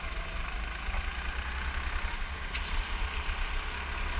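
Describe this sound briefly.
Go-kart engine running under throttle as the kart laps, its pitch rising a few times on the straights and easing off between, over a heavy low rumble.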